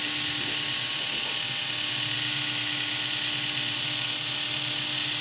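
Small toy electric motor and plastic gears of a K'NEX wheel lift running, a steady whirr with a constant high whine, fading out near the end.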